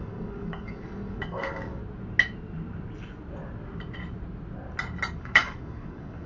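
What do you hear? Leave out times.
Spoon and fork clinking and scraping against a plate during a meal: about a dozen scattered, sharp clinks.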